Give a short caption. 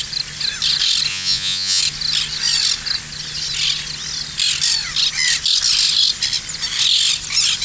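A colony of white-winged terns giving alarm calls, many birds calling at once in a dense, continuous stream of short, harsh calls. The calls are the colony's alarm at a threat near its nests.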